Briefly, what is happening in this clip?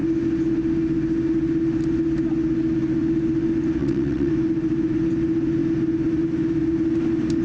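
Cabin noise inside a Boeing 787-9 airliner as it taxis: a steady low rumble with one constant hum tone running through it, unchanging throughout.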